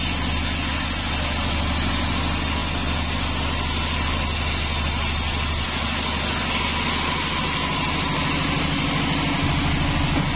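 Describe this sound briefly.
A 36-inch band sawmill running steadily, its blade sawing lengthwise through a teak log.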